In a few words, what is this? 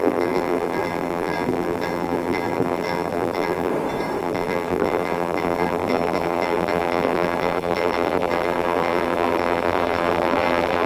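steam locomotive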